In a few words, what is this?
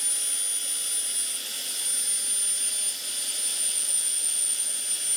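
gas turbine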